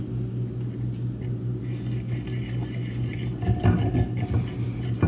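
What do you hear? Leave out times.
Whisk beating batter in a bowl: a steady run of quick, irregular clinks and taps as the whisk strikes the bowl, over a steady low hum.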